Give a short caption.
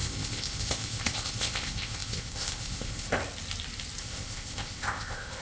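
Onions, garlic and sardines sautéing in olive oil in a metal wok, with a steady sizzle and fine crackling.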